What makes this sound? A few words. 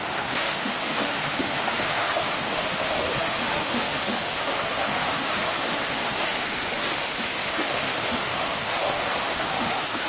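stream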